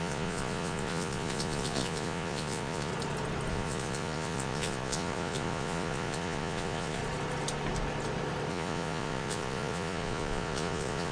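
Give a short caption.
Scattered light clicks and taps of gloved hands unclipping connectors and handling parts around a car's radiator fan assembly, over a steady low hum and hiss.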